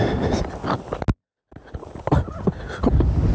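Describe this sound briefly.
Wind buffeting a handheld camera's microphone, with crackling handling and rustling noise.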